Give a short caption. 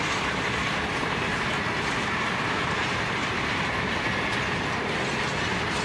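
Container wagons of a long freight train rolling past on steel rails: a steady rumble of wheels on rail with scattered clicks.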